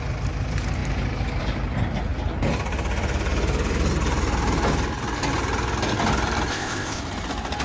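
Heavy diesel engines running steadily, a JCB backhoe loader close by and then a Farmtrac tractor hitched to a tipping trailer. The sound changes abruptly a little under two and a half seconds in.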